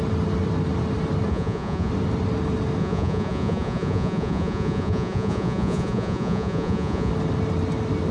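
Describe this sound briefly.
Cabin noise inside an Embraer ERJ-170 in flight: a steady, even rush of airflow and the jet's GE CF34 turbofan engines, with a constant low hum running through it.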